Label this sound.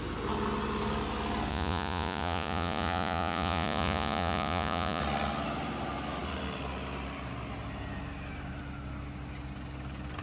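tractor engine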